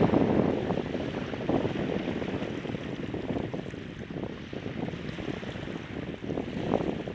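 Small waves washing up on a flat sandy beach at low tide, with wind buffeting the microphone. Loudest at the start, it eases off through the middle and swells again near the end.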